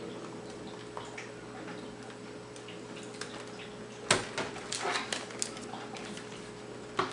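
Laptop lid shutting with a sharp click a little over halfway through, then lighter knocks and clicks as the laptop is turned over and set down on a wooden table, with a close pair of clicks near the end. A faint steady hum runs underneath.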